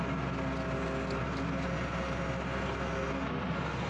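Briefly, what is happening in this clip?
Crawler excavator's diesel engine running steadily at a constant speed, with the hydraulic breaker held still rather than hammering.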